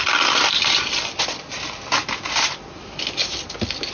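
Rustling handling noise, loudest for about the first second, then scattered faint clicks and small rattles as necklaces are handled on a table.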